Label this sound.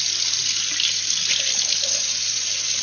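water tap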